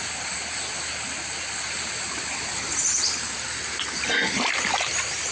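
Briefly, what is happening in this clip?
Steady high-pitched insect chorus over the wash of a fast-flowing, muddy river. A few sharp knocks and footsteps on wet, muddy ground come through it.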